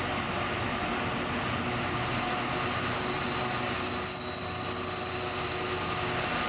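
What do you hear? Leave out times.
Train running on the rails, a steady loud rumble and rush.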